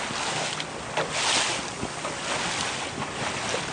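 Water rushing and splashing along the hull of a small motorboat under way, rising and falling in surges, with wind buffeting the microphone.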